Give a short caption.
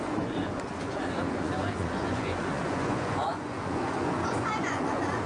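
Penang Hill funicular railway car running along its cable-hauled track, heard from inside the cabin: a steady low hum and running rumble, with passengers' voices chattering over it.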